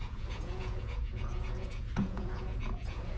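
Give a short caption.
Pomeranian panting in a steady rhythm, mixed with the short snips of straight steel grooming shears cutting its coat, over a steady low hum.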